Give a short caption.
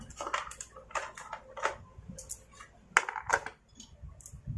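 Hard plastic parts of a Stihl MS250 chainsaw being handled and fitted by hand: an irregular run of clicks, scrapes and crunching rustles.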